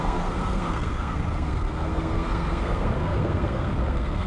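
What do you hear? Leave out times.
Yamaha MT-15's single-cylinder engine under full throttle in a drag run.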